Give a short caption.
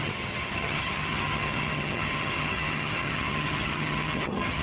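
Large sawmill band saw running and cutting lengthwise through a big log: a steady machine drone with several held tones and a high hiss from the blade.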